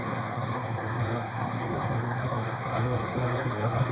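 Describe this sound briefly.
Chevrolet El Camino SS's 396 big-block V8 idling steadily, heard close over the open engine bay.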